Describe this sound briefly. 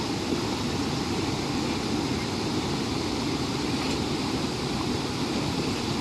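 Shallow river water rushing fast over a concrete weir and around rocks, a steady, even rush.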